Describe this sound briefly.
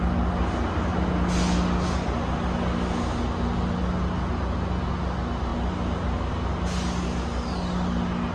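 Diesel commuter train idling at a station platform: a steady low engine hum.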